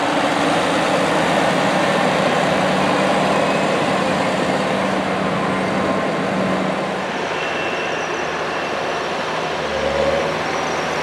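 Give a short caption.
Deutz-Fahr 9340TTV tractor's 7.8-litre Deutz diesel engine running under load as it pushes corn silage with a dozer blade.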